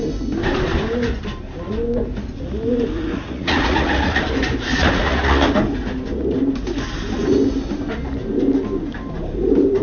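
Several racing pigeons cooing together, their overlapping coos repeating throughout. A rustling noise rises over them briefly about half a second in, and again for about two seconds from around three and a half seconds in.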